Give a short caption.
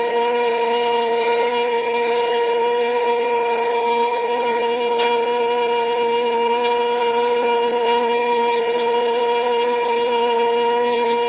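Jointer running, its spinning cutterhead giving a steady high whine with several fixed tones, while boards are fed over it and planed with a high hiss of cutting wood.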